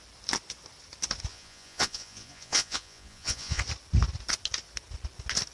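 Footsteps in flip-flops on a rocky, gravelly path: irregular slaps and scrapes about once or twice a second, with a heavier thump about four seconds in. A faint, steady, high-pitched hum runs underneath.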